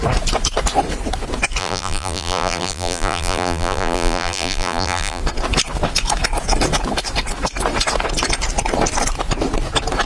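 Close-miked chewing of soft jelly candy: a dense, irregular run of sticky, wet mouth clicks and squelches, with no break.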